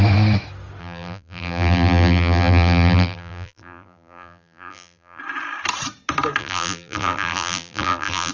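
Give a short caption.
A French bulldog snoring: two long, loud snores.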